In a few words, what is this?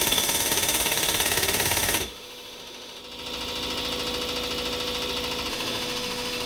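impact wrench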